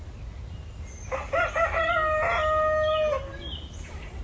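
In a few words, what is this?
rooster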